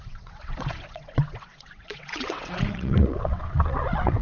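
Shallow seawater lapping and gurgling around a camera held at the water's surface, with small clicks and splashes. About three seconds in it gives way to louder, steadier rumbling wind and water noise beside an inflatable dinghy.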